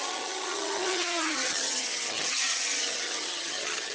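Leyton House March Formula 1 car's Judd EV 3.5-litre V8 at racing revs as it accelerates past. Its pitch falls as it goes by, with two short breaks in the note about halfway through, then it runs steadily as it moves away.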